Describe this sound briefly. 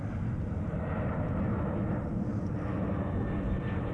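Boat engine running steadily: a continuous low rumble with wind noise on the microphone over it.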